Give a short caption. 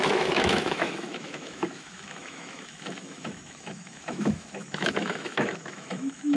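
Outdoor riverside sounds.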